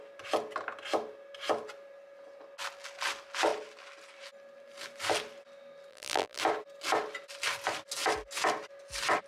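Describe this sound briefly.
Kitchen knife chopping carrot and other vegetables on a wooden cutting board.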